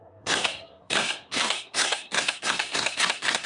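A CMMG Mk57 Banshee 5.7x28 AR pistol with a Reaper suppressor firing subsonic 55-grain rounds semi-automatically: about ten short, sharp shots in quick succession, the pace quickening toward the end. The delayed radial blowback action cycles fully on each shot.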